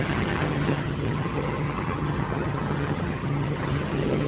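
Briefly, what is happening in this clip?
Sea waves washing onto a beach, with wind buffeting the microphone.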